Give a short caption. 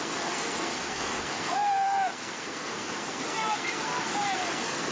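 Steady rush of creek water pouring through rapids over a concrete culvert spillway.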